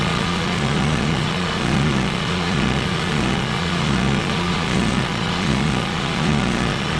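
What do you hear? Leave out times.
Harbor Freight portable gas generator being started.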